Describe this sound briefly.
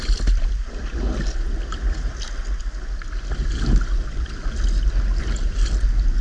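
Sea kayak moving through choppy water: water splashing and gurgling against the hull in irregular bursts, over a low rumble of wind on the microphone.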